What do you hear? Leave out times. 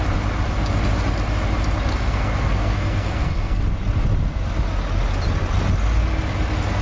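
Heavy construction machinery running steadily, the diesel engine of a tracked drilling rig and other site plant.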